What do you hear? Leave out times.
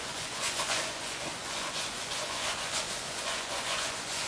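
Damp sponge scrubbing acrylic paint onto a gesso-textured canvas.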